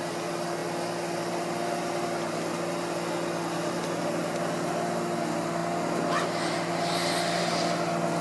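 A steady low mechanical hum over a constant hiss, with a brief faint high sound a little past the middle.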